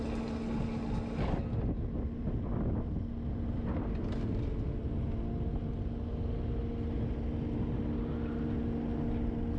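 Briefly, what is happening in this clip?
Caterpillar 289D compact track loader's diesel engine running steadily at a constant speed, with a few short clicks and knocks on top.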